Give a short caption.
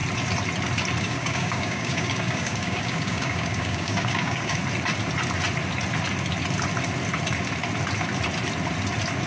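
Salmon pieces frying in oil in a non-stick wok: steady sizzling with scattered small pops and crackles, over a steady low rumble.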